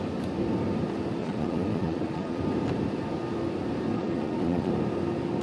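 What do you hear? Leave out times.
Airliner cabin noise while taxiing.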